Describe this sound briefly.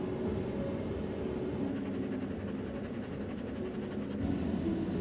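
Road noise inside a moving car's cabin: a steady drone of engine and tyres with a constant low hum.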